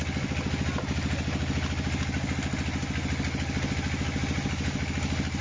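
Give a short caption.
Large vertical band sawmill running steadily as its blade rips a big log lengthwise into a long slab: a continuous engine-like drone under a sawing hiss.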